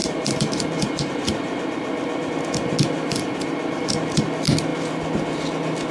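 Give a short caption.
Small, irregular clicks and snaps of a razor blade cutting old stitching out of a worn leather steering-wheel cover.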